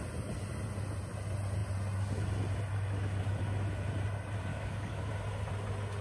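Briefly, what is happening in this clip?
Diesel engine of a rice-harvesting machine running steadily with a deep hum.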